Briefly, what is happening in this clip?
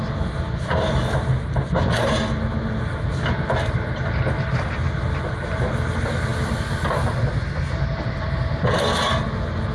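Hitachi hydraulic excavator's diesel engine running steadily.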